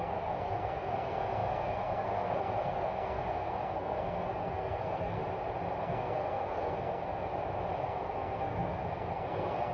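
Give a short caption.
Running sound of a 413-series EMU motor car (MoHa 412) with MT54 traction motors, heard from inside the car while travelling at speed: a steady rumble and road noise.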